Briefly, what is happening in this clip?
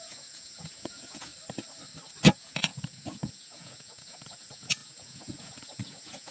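Metal hand tools knocking and clanking on a small tractor's steel wheel rim while the tyre is being taken off.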